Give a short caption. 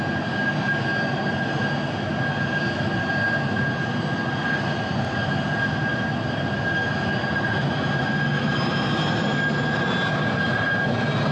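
Turbine-powered firefighting vehicle's jet engine running steadily with a high whine, blasting water mist, over the rushing noise of a burning gas-jet fire. The sound grows gradually louder.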